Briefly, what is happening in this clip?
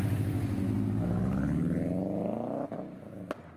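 Subaru Impreza WRX's turbocharged flat-four running through a loud custom turbo-back exhaust.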